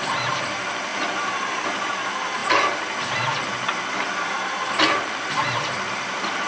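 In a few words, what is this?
CNC mill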